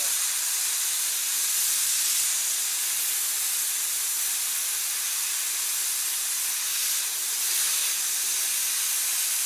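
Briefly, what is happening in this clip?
Plasma cutter cutting through half-inch steel.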